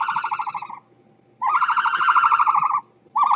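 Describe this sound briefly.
A series of animal calls.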